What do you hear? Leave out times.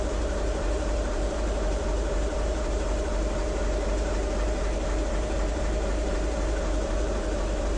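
Diesel engine of a TEM2 shunting locomotive running steadily under load, heard from inside the cab: a constant deep rumble with a steady hum above it. The generator is loaded into a water rheostat while the engine is run in after a major overhaul.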